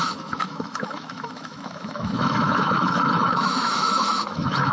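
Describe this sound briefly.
Scuba diver breathing through a regulator underwater.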